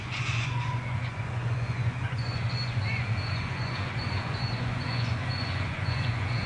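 Outdoor ambience: a steady low rumble with a thin high whine through the middle, and a few short chirps near the start.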